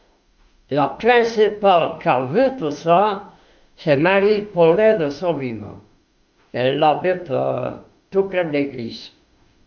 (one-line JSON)
{"title": "Floreffe, Belgique - Old man memories", "date": "2010-12-14 16:00:00", "description": "An old man memories : Florimond Marchal. He tells a friend, Bernard Sebille, his old remembrances about the local bells. This old kind guy lost his set of false teeth, it was hard for him to talk. He went to paradise on 2011, sebtember 3.", "latitude": "50.44", "longitude": "4.76", "altitude": "87", "timezone": "Europe/Brussels"}